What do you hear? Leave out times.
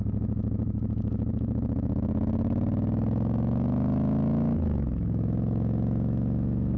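Triumph Scrambler 1200 XC's 1200 cc parallel-twin engine and exhaust, heard from the rider's seat while riding in city traffic. Revs rise in several pulls through the gears and ease off between them.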